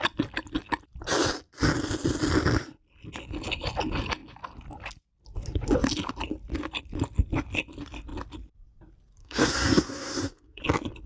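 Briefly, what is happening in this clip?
Close-miked eating of spicy instant ramen. Noodles are slurped from a wooden ladle in several long, loud slurps.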